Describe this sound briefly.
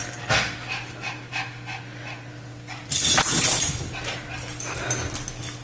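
Small dogs at rough play, giving short scattered vocal noises.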